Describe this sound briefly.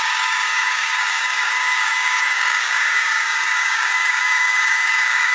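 Sieg SX2P mini mill spindle running with a 12 mm end mill, flat-bottoming a drilled bore.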